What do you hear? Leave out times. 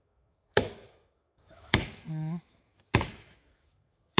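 Sledgehammer driving metal felling wedges into the back cut of a large oak.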